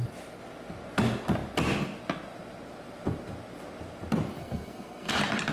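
Scattered sharp clicks and knocks of hands and tools working a windshield wiper arm loose at its pivot on the cowl, with a quicker run of clicks near the end. A low hum cuts off just after the start.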